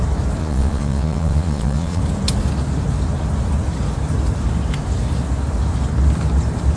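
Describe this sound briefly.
Steady low rumble of outdoor background noise, with faint scattered clicks as garden greens are snipped off their stems by hand.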